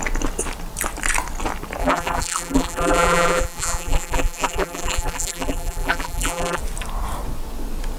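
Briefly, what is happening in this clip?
Close-miked chewing of a mouthful of cheese fried rice, with many small wet mouth clicks and crackles.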